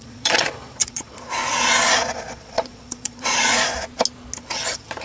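Craft knife cutting homemade chipboard along a steel ruler: two long cutting strokes, about a second and a half and three seconds in, with short sharp clicks of blade and ruler between them. The blade is dull and drags through the board.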